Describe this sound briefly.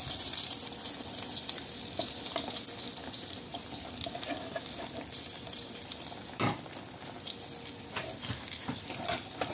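Shrimp, fish and onion sizzling in a nonstick frying pan, with a metal spatula scraping and knocking against the pan now and then.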